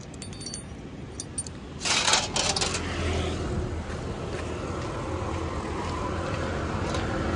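A few light metallic clinks of spanners and bolts being picked up, a brief loud noise about one and a half seconds in, then a steady low vehicle rumble that slowly grows louder.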